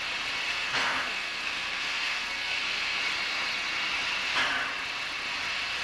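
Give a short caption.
Standing steam locomotive hissing steadily.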